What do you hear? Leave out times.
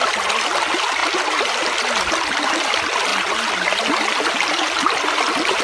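Steady rushing of flowing water, like a stream, serving as the masking sound bed of a subliminal audio track.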